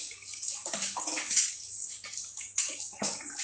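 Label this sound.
frying oil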